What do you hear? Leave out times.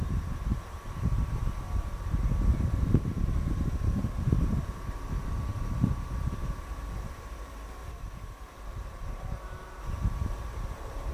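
Gusty wind buffeting the microphone in uneven surges over the distant rumble of an approaching electric-locomotive-hauled passenger train. A steady thin high tone runs underneath.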